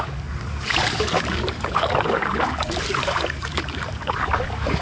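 Double-bladed kayak paddle dipping into the water on stroke after stroke, with splashing and dripping from the blades, over a steady low rumble.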